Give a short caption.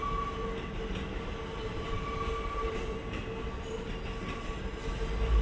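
Rail depot shunting sounds: a steady whine over a low hum from the rail vehicles.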